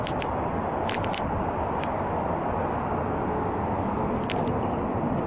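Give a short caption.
Gear and handling noise from a climber rappelling down a rock face: a steady rustling rush with scattered sharp clicks, like clothing, rope and hardware knocking against rock.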